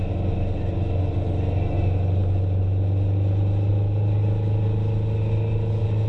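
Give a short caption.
Engine of the vehicle making the ride running steadily, heard from on board.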